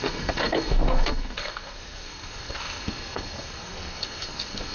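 A quick run of sharp clicks and knocks from things being handled, with a heavy thump about a second in, then a single sharp click a little past three seconds.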